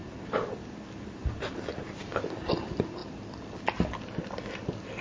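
Eating sounds: chewing and mouth smacks, with scattered light clicks, some from a fork on a plate.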